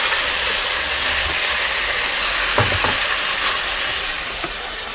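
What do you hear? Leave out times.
Bacon rashers sizzling steadily as they fry in a non-stick frying pan on a portable gas stove.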